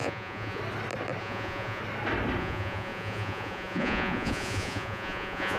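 Movement and handling noise close to the camera over a steady low hum: a few sharp clicks in the first second and a half, then a louder thump and rustle about four seconds in, as a person steps right up to it.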